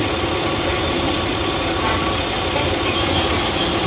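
JR West KiHa 120 diesel railcar running, heard from inside the car: a steady low running noise of engine and wheels on rail. About three seconds in, a thin high-pitched wheel squeal joins it.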